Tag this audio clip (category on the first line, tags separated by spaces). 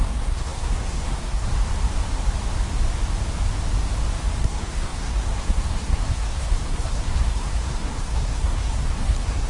Soundscapes > Nature
field-recording raspberry-pi phenological-recording